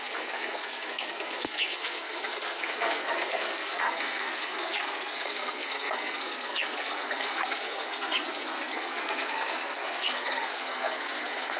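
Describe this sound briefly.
Pond water splashing and gushing as koi feed at the surface, with scattered sharp clicks and pops.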